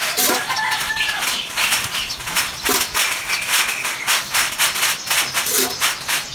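Domestic fowl clucking a few times over a run of short, sharp scraping strokes from work on a wet concrete pond floor.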